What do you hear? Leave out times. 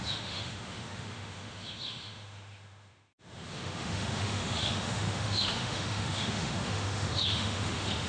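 Steady rain with birds chirping again and again over it, and a low rumble underneath.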